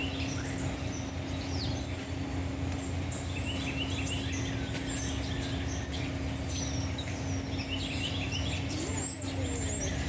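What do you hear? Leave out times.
Outdoor ambience with a steady low hum.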